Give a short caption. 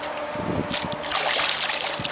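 A hooked bass splashing and thrashing at the water's surface beside a small boat as it is played in, several splashes over a steady wind noise on the microphone.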